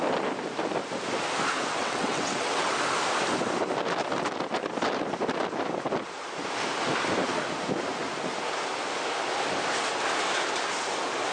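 Typhoon storm wind blowing hard and buffeting the microphone, the gusts surging and easing, with a brief lull about halfway through.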